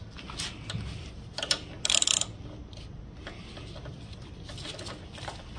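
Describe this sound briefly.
Socket ratchet wrench working a front brake caliper bolt.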